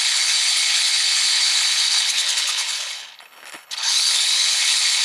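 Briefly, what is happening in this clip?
Small brushed electric drive motor and gearbox of an old Radio Shack RC car running the wheels freely, a steady high whine.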